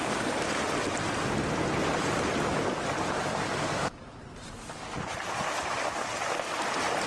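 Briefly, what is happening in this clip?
Pickup truck's tyres churning through a muddy water hole, water splashing and spraying off the side, with wind buffeting the microphone.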